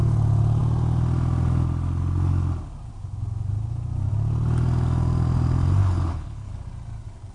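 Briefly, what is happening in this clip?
BMW airhead air-cooled flat-twin motorcycle engine pulling away in two bursts.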